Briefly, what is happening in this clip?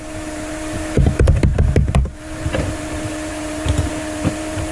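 Typing on a computer keyboard: a quick run of keystrokes, a short pause.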